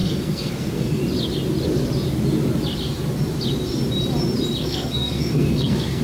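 Many short, high bird chirps, several a second, with a brief whistled note or two near the middle, over a steady low rumble of background noise that is the loudest sound.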